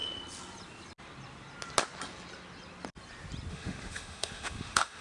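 Cricket bat striking the ball in practice nets: a handful of sharp cracks, with the loudest about one and a half seconds in and again about four and a half seconds in, between short edited clips of batting.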